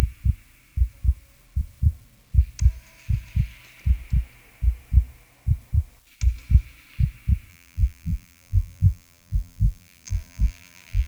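A heartbeat: steady, low double thumps repeating evenly, with a faint hiss behind.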